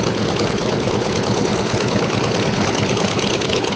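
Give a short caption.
Grumman F7F Tigercat's twin Pratt & Whitney R-2800 radial engines running on the ground, a loud steady drone.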